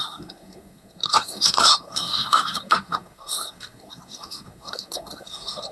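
Pages of a paperback picture book being turned by hand: quiet paper rustles and small clicks, loudest about one and a half seconds in, then trailing off into fainter handling sounds.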